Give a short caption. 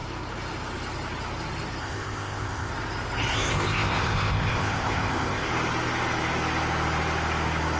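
Old Massey Ferguson tractor engine idling steadily, running again after a no-start repair.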